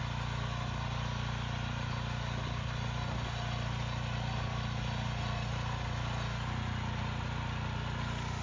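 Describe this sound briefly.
Petrol engine of a ProGARDEN Campo U14e two-wheel tractor running steadily.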